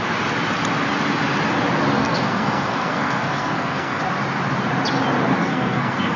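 Steady road traffic noise from cars on a multi-lane road, with a few faint clicks.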